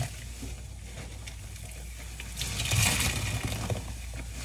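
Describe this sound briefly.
Soapy bath sponges squeezed and wrung in rubber-gloved hands, in a run of separate wet squelches and sloshes as suds and water are pressed out and drip into a stainless steel sink.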